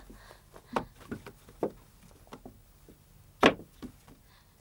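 Scattered short wooden knocks and thumps, a few faint ones early and one louder thump about three and a half seconds in.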